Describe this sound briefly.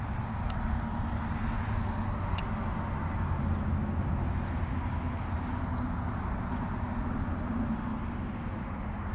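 Wind buffeting the camera microphone.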